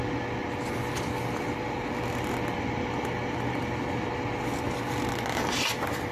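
A paper page of an instruction booklet being turned, with one short sharp rustle about five and a half seconds in, over a steady background hum.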